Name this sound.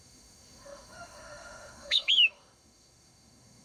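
bulbul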